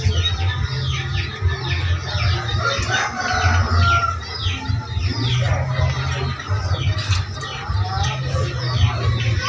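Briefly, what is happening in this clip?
Chickens calling: a quick, unbroken run of short, high, falling peeps, over a steady low hum.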